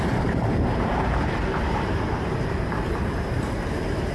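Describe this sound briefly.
City street traffic noise runs steadily.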